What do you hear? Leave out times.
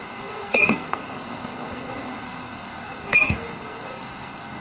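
BUSE BS 100 bus on-board computer (IBIS unit) keypad giving a short, high beep with a click at each key press, about sixteen times at an irregular pace as line and stop numbers are keyed in.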